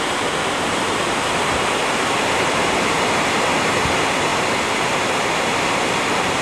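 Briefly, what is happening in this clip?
Waterfall.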